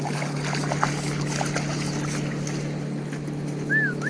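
A hooked trout splashes and thrashes at the surface near the bank while a spinning reel brings it in, with a few light ticks in the first two seconds. A steady low motor hum runs underneath, and a short high chirp comes about four seconds in.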